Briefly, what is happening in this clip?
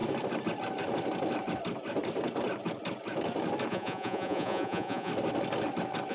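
Baby Lock Flare embroidery machine stitching with a fast, even needle clatter.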